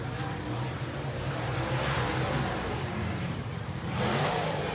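Dirt-track modified race cars' V8 engines running hard around the oval. The engine sound swells as cars pass about two seconds in and again, loudest, about four seconds in.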